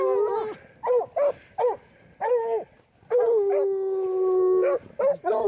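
Hunting hounds baying on a scent: a few short chop barks, then long drawn-out bawls held over a second each, several dogs' voices overlapping.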